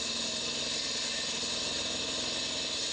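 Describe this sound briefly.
Diesel concrete and asphalt cutter running steadily, a dense even engine noise with a strong hiss over it.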